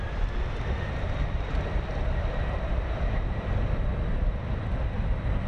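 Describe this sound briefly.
Jet airliner engine noise.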